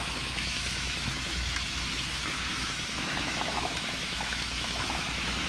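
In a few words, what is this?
frying pan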